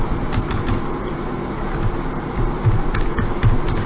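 Typing on a computer keyboard: a scattered run of key taps at an uneven pace.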